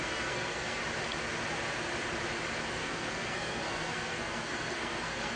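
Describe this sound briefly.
Steady background noise with a faint low hum, even in level throughout.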